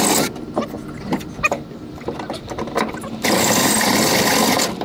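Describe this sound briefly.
Handheld power drill boring down through a pickup truck's bed in two bursts.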